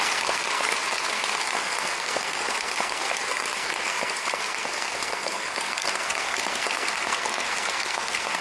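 Large audience applauding steadily, many hands clapping at once after a speech.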